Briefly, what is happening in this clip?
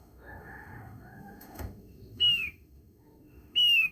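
Thick-billed white-eye (opior paruh tebal) singing.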